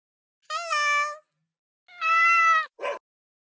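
A cat meowing twice: two drawn-out calls about a second apart, the second louder, followed by a short rough sound.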